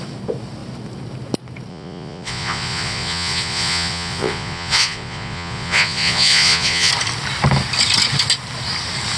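An angler moving about in a small boat: rustling, scrapes and scattered clicks and knocks, busiest in the second half with one sharper knock near the end, over a steady hiss that gets louder about two and a half seconds in.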